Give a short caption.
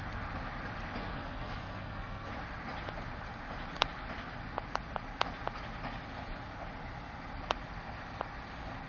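ET22 electric locomotive coupled to an SM42 diesel shunter, running light and pulling away at low speed: a steady low rumble that fades slowly as the locomotives recede.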